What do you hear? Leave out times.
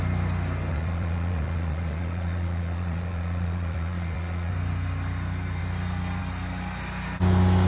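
Wright stand-on zero-turn mower's engine running steadily at a constant speed.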